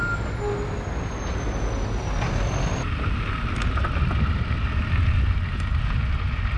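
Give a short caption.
Steady low rumble of wind on the microphone, mixed with road traffic noise, as while riding a bicycle through town.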